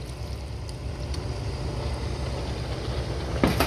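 Alcohol-free white wine poured from a cup over sliced mushrooms in a hot Instant Pot insert, trickling down through them to the bottom of the pot, over a steady low rumble. A light knock or two near the end.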